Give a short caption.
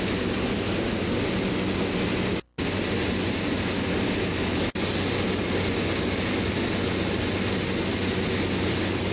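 Jump plane's engine running steadily, a loud, even drone with a low hum, heard from inside the cabin.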